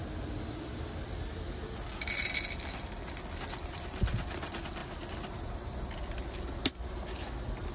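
Dry dog kibble poured from a plastic container into a ceramic bowl: a short rattle about one and a half seconds in, followed by a dull thump and one sharp click later on, over a steady low hum.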